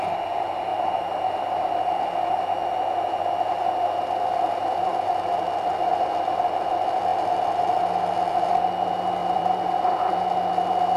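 Hand-held immersion blender (a Bamix-type stick blender) running steadily at one speed, blending a hot egg custard crémeux smooth in a tall beaker. It is a continuous motor whir with a faint high whine above it, and it stops just after the end.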